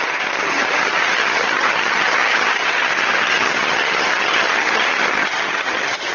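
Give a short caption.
Audience applauding.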